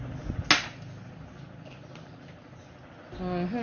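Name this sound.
drinking glass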